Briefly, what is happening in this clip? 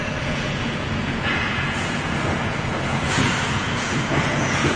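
Ball hockey game sounds in a large, echoing indoor rink: distant players' voices and play noise over a steady rumble.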